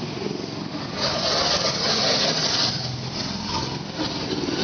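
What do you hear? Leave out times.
Several go-kart engines running together in an indoor karting hall, a steady dense din that rises and falls in loudness.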